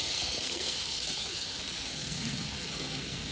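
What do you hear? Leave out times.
Steam hissing from a small live-steam model locomotive running past with its wagons, fading as it draws away.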